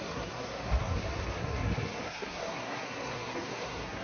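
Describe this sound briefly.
Rushing water of a mountain stream, a steady even noise.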